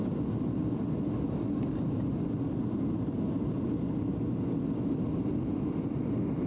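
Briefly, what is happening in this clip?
Steady cabin noise of a Boeing 737-700 on approach, heard from inside the passenger cabin: its CFM56-7B jet engines and the rushing airflow make an unbroken low rumble with a faint thin high tone above it.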